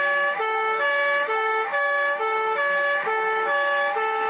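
Dutch fire engine's two-tone siren, switching evenly between a low and a higher note, one full low-high cycle a little under a second, heard from inside the cab.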